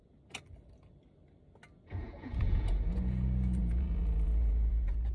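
Car engine starting, heard from inside the cabin: a few light clicks, then about two seconds in a brief crank, after which the engine catches and runs steadily with a deep rumble until it cuts off abruptly near the end.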